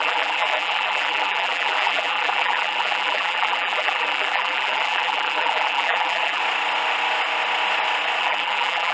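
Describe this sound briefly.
A steady, even mechanical noise.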